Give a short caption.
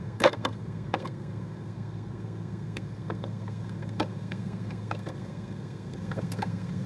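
Scattered small clicks and taps as wires are worked loose from the terminal screws of a mechanical irrigation timer.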